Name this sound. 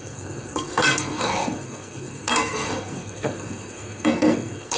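spatula and pan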